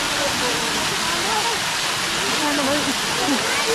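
Outdoor fountain spraying: a steady rush of water jets falling back into the basin.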